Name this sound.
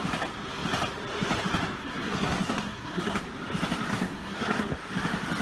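train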